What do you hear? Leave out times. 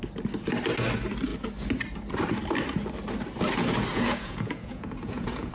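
Cardboard box and plastic packaging being handled and opened: scattered faint rustles, taps and scrapes.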